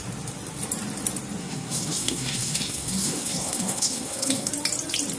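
Dried red chilli pieces sizzling in hot mustard oil in a kadai, a steady hiss with small crackles that grows louder about one and a half seconds in.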